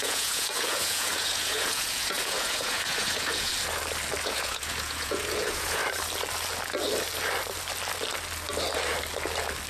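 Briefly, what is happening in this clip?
Crabs and eggs frying in a wok over a wood fire: a steady sizzle, with the spatula scraping and knocking against the pan as the crabs are stirred.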